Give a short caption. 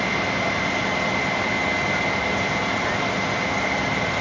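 Fire engine's engine and pump running steadily at high revs, a continuous noise with a thin steady high whine over it.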